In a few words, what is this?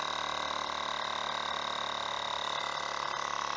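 air compressor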